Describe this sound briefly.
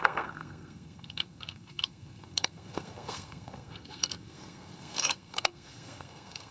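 Scattered small metallic clicks and clacks of a .270 WSM bolt-action rifle and its brass cartridges being handled during loading.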